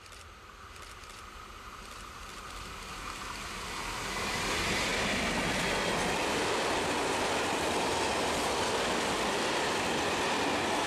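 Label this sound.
freight train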